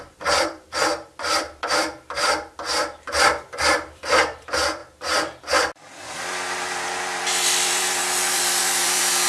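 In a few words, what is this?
file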